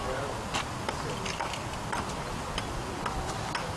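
Hatchet striking wood in short, sharp blows, about two a second, as a length of wood is trimmed at a chopping block.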